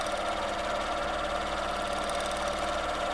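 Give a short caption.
Sewing machine running steadily while free-motion quilting, its needle stitching through a quilt.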